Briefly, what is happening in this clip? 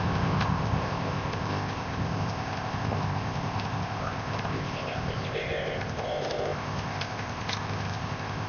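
A burning car crackling with scattered sharp pops, over the steady low drone of an idling fire engine.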